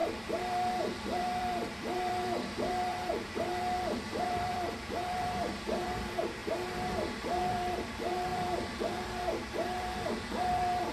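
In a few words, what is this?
3D printer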